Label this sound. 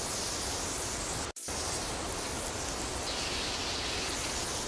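rain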